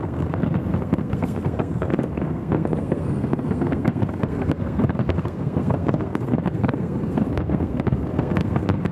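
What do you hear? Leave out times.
Aerial firework shells bursting in a dense, continuous barrage: many sharp bangs and crackles in quick succession over a deep, steady rumble.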